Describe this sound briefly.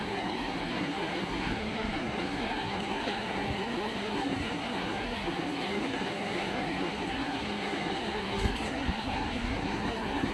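Fast, shallow river rushing steadily over rocks, with a few brief low bumps on the microphone.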